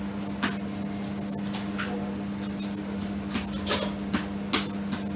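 Steady low hum with a handful of light, sharp clicks and taps, coming more often in the second half.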